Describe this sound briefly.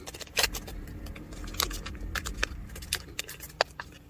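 Colored origami paper being folded and creased by hand, flaps tucked inside the fold: faint, scattered crinkles and rustles.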